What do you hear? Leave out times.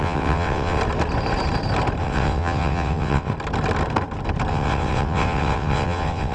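Four-man bobsled running at high speed down an ice track: the steel runners on the ice make a loud, steady rumble and rush of wind, heard from the front of the sled.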